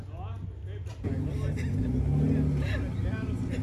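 Car engine running at low revs, getting louder about a second in, with a brief rise and fall in pitch near the middle. Voices talk over it.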